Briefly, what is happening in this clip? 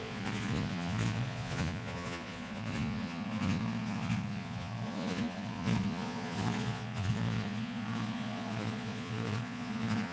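TT-scale MTB class 842 railcar model running on its track.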